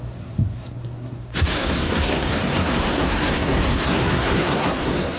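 Hands rummaging through a box of foam packing peanuts: a loud, dense crackling rustle that starts suddenly about one and a half seconds in.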